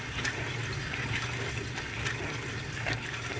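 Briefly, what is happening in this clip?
Dishwasher wash cycle heard from inside the tub: jets of water spraying and splashing onto the dishes, racks and stainless-steel walls, with fine patters of droplets, over the steady hum of the circulation pump.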